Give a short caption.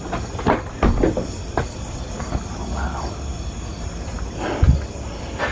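Steady high chirring of night insects, with scattered footsteps and knocks.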